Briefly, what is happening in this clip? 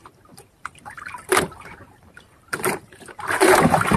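Sparse, faint water sounds aboard a small wooden outrigger boat, with drips, a short slosh and light knocks on the hull.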